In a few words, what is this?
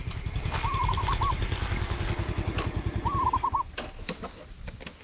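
motorcycle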